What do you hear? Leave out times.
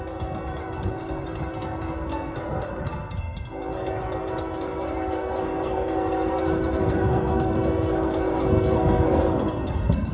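Diesel freight locomotive's multi-tone air horn blowing a series of long blasts, with short breaks, for a grade crossing.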